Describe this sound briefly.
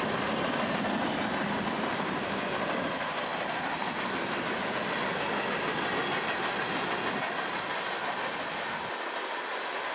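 CSX coal train of hopper cars rolling past: a steady rumble and clatter of steel wheels over the rail, with a thin steady wheel squeal.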